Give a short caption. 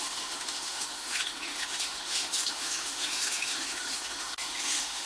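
Cold tap water running into a sink, splashing over salted pike and perch as they are rinsed by hand under the stream.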